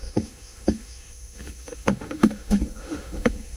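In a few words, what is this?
handling noise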